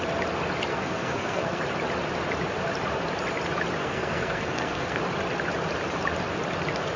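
Steady running-water ambience with scattered small drip-like ticks.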